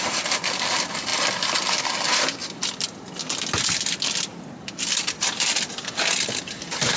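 Rustling of a cardboard Happy Meal box and crinkling of a toy's plastic wrapper as hands dig through the box. Steady rustling for the first couple of seconds, then scattered crinkles and a few sharp knocks.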